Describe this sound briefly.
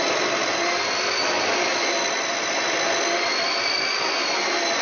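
Electric abrasive cut-off saw cutting through a steel bar.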